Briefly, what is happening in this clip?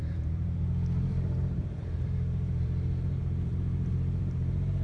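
Off-road 4x4 engines driving through deep snow. A long stretch of steady engine drone from the vehicle being driven, its pitch rising and falling with the throttle.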